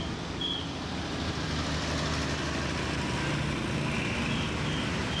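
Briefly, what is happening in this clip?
Street traffic with large buses' diesel engines running as they pull past.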